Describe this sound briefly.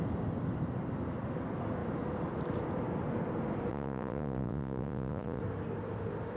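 A riverboat's engine running steadily with a low hum, mixed with wind noise on the open deck; indistinct voices come and go in the background.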